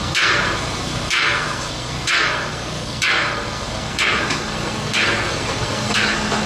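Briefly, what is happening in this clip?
Sledgehammer blows on a steel beam, each a sharp metallic clang with a ringing tail: a few scattered strikes.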